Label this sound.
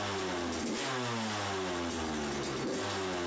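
dirt bike engine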